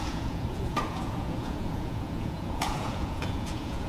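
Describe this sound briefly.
Badminton rackets striking a shuttlecock in a rally.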